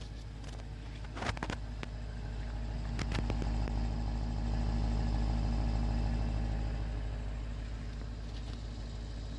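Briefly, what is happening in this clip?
BMW 550i xDrive's 4.4-litre twin-turbo V8 idling steadily at its exhaust tips.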